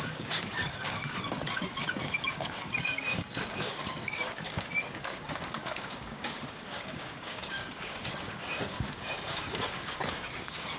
River Wye, Forest of Dean, UK - Footbridge from England to Wales
Walking across the squeaky footbridge over the River Wye. Only 6 people are allowed on the bridge at any time; the more people walking on the bridge the more it bounces and squeaks.
(Zoom H4n internal mics)